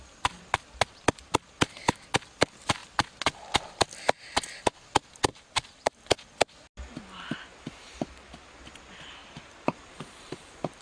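Wooden pestle pounding chilies, garlic and salt in a wooden mortar: steady thuds about three to four a second. After a break about six and a half seconds in, the strikes go on softer and less regular.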